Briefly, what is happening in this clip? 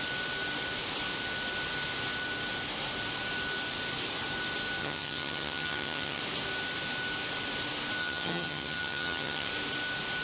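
Turntable pallet stretch wrapper running as it wraps a loaded pallet: a steady hiss-like machine noise with a constant high whine, and one short knock late on.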